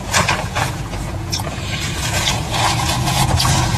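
Closed-mouth chewing of a crispy panko-breaded fish sandwich: a few faint, scattered crunching clicks. A low hum comes in near the end.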